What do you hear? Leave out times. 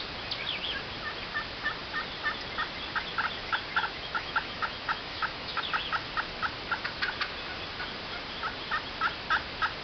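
Wild turkey yelping faintly.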